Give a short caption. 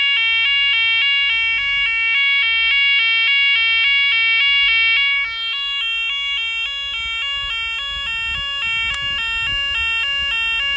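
Level crossing warning alarm sounding continuously, a two-tone yodel that alternates rapidly between pitches.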